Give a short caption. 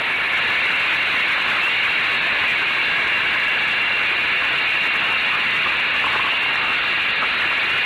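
Zündapp M50 Bergsteiger moped's small two-stroke engine running steadily while riding, a loud, even noise with no change in pitch.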